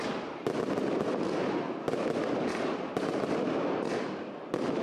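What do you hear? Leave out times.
Professional fireworks display: a continuous barrage of aerial shell bursts and crackling stars.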